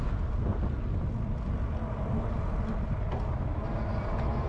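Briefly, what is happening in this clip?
Wind rushing over a GoPro's microphone on a moving e-bike: a steady low rumble with no break.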